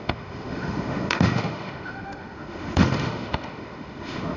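Aerial fireworks shells bursting: two loud bangs about a second and a half apart, with smaller pops shortly before the first and just after the second, each bang trailing off in echo.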